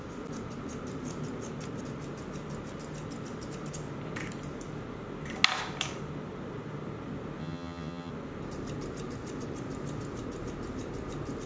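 Dog-grooming shears snipping rapidly and rhythmically through a poodle's coat. The snipping pauses for a few seconds around the middle, where a single sharp click is the loudest sound, then resumes. A steady low room hum runs underneath.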